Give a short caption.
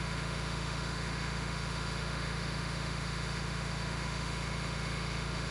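Craftsman gas pressure washer running steadily, its engine note under the hiss of the high-pressure spray hitting wet concrete.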